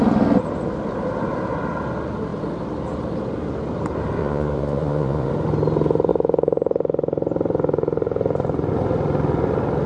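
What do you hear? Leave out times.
Helicopter flying overhead, a steady rotor and engine drone.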